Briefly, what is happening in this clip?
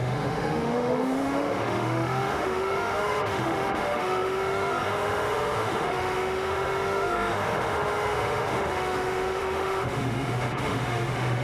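LMP3 prototype's Nissan V8 engine at full racing load, heard from inside the cockpit: its pitch climbs steeply through each gear and drops back at every upshift, and falls away under braking and downshifts before climbing again out of the corners.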